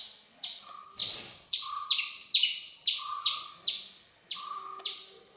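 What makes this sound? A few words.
bird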